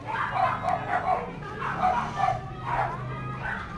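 A dog barking and yipping, in quick runs of short barks with a few drawn-out cries between.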